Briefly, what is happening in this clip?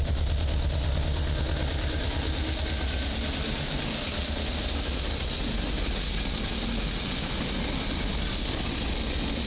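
Diesel locomotive, an EMD GP38-2W with its 16-cylinder two-stroke engine, running as the train goes by.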